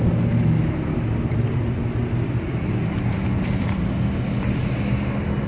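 Steady low hum of a running engine, with a few short clicks about three to three and a half seconds in.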